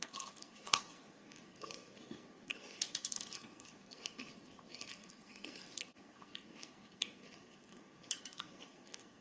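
Chewing and biting into crisp-coated fried-chicken-style ice cream bars: irregular, crisp crunches and crackles, the sharpest about half a second in.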